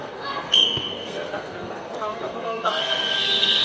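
A referee's whistle blows twice over shouting voices. The first is a short, sharp blast about half a second in. The second is a longer, steady blast near the end, signalling the start of wrestling from par terre.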